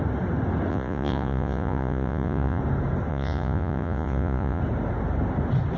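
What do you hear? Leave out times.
Steady low rumble of a long-distance coach's diesel engine, heard inside the passenger cabin.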